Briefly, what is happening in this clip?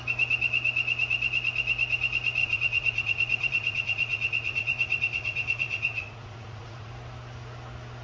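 Bicolor dart frog calling.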